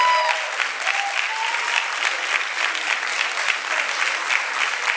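Audience and stage performers applauding steadily, with a high whooping cheer near the start and a couple of short shouts about a second in.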